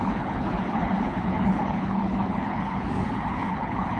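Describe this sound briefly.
Cabin noise of an Elizabeth line Class 345 train running: a steady rumble and hum from the wheels and motors.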